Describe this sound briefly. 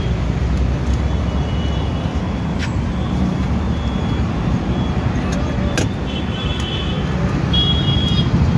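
Steady rumble of street traffic.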